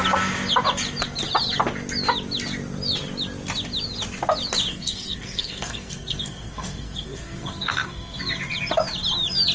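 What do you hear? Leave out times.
A flock of 18-day-old free-range village chicks cheeping continuously with short, high, falling peeps.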